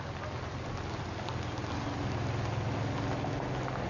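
A steady low engine hum that grows louder over the first couple of seconds, with a few faint clicks and taps over it.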